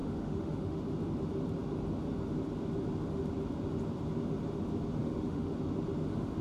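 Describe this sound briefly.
Cabin noise of a Boeing 737-500 on the ground: its CFM56 turbofan engines running at idle, a steady low hum with a constant mid-pitched tone through it.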